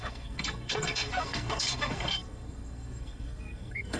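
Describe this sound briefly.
A quick run of small sharp clicks as miniature plastic toy parts (a toy jerry can and its nozzle) are handled and fitted together.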